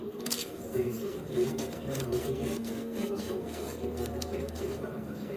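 Pastry brush dipped in egg white and dabbed and stroked over raw shortcrust pastry: irregular soft taps and brushing strokes, over a steady low hum.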